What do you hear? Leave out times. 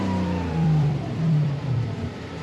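Off-road buggy engine revving hard, its pitch climbing and dropping again and again as the driver accelerates, lifts off and shifts, with the rumble of tyres on a gravel track underneath.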